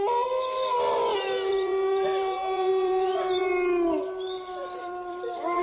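Canine howling: one long drawn-out howl that falls slightly as it fades around four seconds in, and a second howl starting near the end.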